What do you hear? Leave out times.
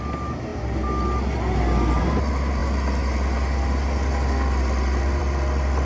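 Heavy diesel earthmoving machinery running with a deep steady rumble.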